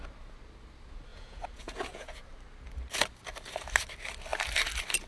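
Tools and brake parts being handled during a motorcycle brake-pad change: irregular clicks, knocks and scraping, busiest in the last second or two, with a sharp knock at the very end.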